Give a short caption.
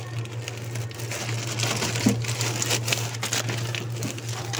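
Plastic bags crinkling and rustling as a hand rummages in a wooden drawer.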